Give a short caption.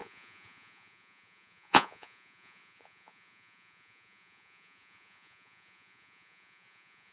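Handling noise from paper-crafting supplies on a tabletop: a few light taps.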